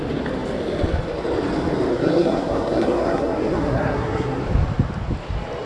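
Outdoor street noise with a passing engine drone that swells and fades over a few seconds in the middle, and a few low thumps on the microphone about a second in and near the end.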